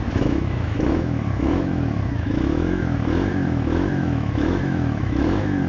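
Apollo RXF 125 Free Ride pit bike's 125 cc single-cylinder four-stroke engine being revved in repeated short throttle blips, about one and a half a second, the pitch rising and falling each time.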